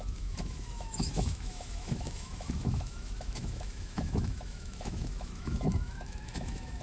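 A distant emergency siren wails slowly up and down, heard from inside a moving car's cabin over the low rumble of the car. The windshield wipers knock at a steady beat, about once every second and a half.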